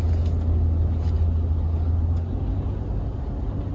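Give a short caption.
Steady low engine rumble heard from inside a car cabin.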